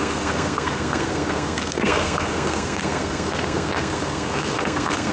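A person chewing food with her mouth closed: faint, irregular wet clicks and smacks, one a little louder about one and a half seconds in.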